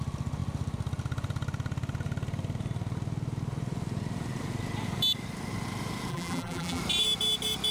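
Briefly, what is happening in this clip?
A motor vehicle engine runs steadily with a fast low pulse.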